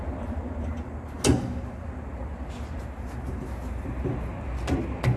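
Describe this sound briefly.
Steel plate knocking and scraping against a steel excavator bucket as it is held and clamped into position.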